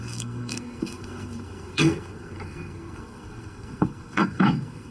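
Honeybees buzzing over an open hive, with about four sharp clicks and knocks, one about one and a half seconds in and a loud cluster near the end, as wooden frames stuck together with propolis are worked loose.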